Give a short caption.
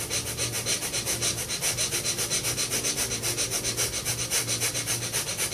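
Breath of fire (kundalini yoga pranayama): a person breathing forcefully and rapidly through the nose.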